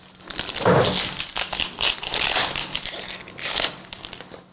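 Trading-card pack wrappers crinkling and cards being handled, in a few short, irregular bursts.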